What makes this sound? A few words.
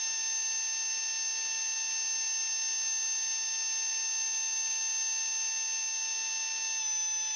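ducted fan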